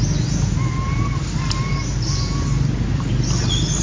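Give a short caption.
Outdoor ambience of birds chirping.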